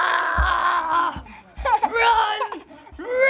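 A toddler's voice: one long held squeal that trails off a little over a second in, then two shorter whiny cries that rise and fall in pitch. A dull bump sounds about half a second in.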